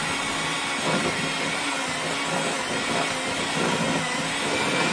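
Electric hand mixer running steadily at high speed, its beaters whipping thick browned-butter and powdered-sugar icing in a glass bowl; it is switched off right at the end.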